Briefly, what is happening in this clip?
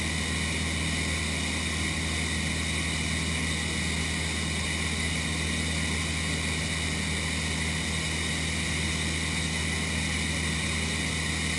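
Cessna 152's four-cylinder Lycoming engine and propeller droning steadily in cruise, heard from inside the cabin as a constant low hum.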